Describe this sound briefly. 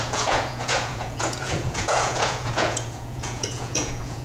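Eating sounds at a table: forks clicking and scraping on plates, and chewing, in short scattered sounds over a steady low hum.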